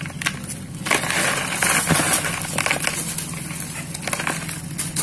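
A handful of grasshopper bodies rustling and crackling as they are scooped and dropped in a plastic bowl, with a few sharp clicks.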